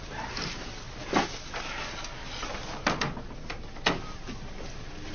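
Four sharp knocks from a film soundtrack: one about a second in, two close together about two and a half seconds in, and one a second later, over a low steady background.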